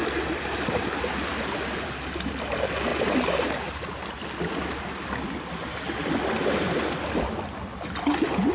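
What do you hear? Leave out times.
Water sloshing and lapping at a rocky shoreline in uneven swells, over a low steady rumble.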